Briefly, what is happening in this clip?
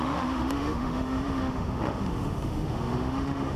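Suzuki 450 motocross bike's four-stroke single-cylinder engine revving up and down under hard riding, its pitch climbing repeatedly and falling off the throttle, heard from the rider's helmet camera.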